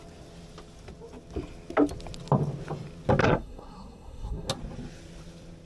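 A few sharp knocks and clatters, the loudest about one and a half and three seconds in, over a steady low hum.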